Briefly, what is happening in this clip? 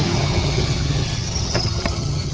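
XL Power Specter 520 electric RC helicopter flying, its rotor and motor whine holding a steady pitch with small shifts as it manoeuvres.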